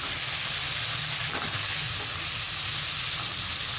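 Chopped vegetables sizzling steadily in a hot pan as a wooden spatula stirs and tosses them, with a light knock of the spatula about one and a half seconds in.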